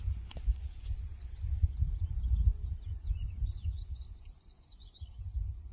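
Wind gusting on the microphone in a low, uneven rumble, with small birds chirping in quick runs of short notes, most of them between about two and four seconds in.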